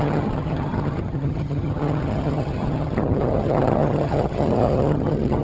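Wind buffeting a bicycle-mounted camera's microphone while riding, a steady low rumbling rush, with the sound of traffic, including a tour trolley driving close alongside.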